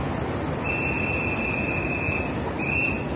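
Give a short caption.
Steady outdoor background noise.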